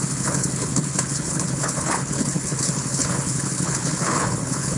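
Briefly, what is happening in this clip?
Fishing boat's engine running steadily under a constant hiss of water spray and sea wash along the hull.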